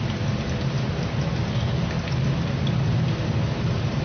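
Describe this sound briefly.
Sliced red onions sizzling in hot oil in a wok, a steady crackle of many small pops over a low steady hum.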